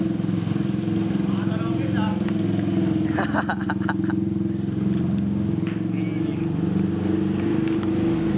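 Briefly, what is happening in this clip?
A motor vehicle engine running steadily, a loud unchanging low hum.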